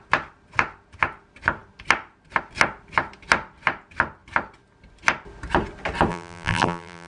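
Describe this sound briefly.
A chef's knife slicing zucchini into long strips on a wooden cutting board.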